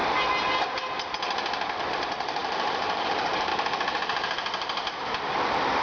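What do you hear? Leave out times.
Hydraulic breaker on a Komatsu backhoe loader's arm hammering asphalt: a loud, rapid, continuous pounding that breaks off briefly a few times.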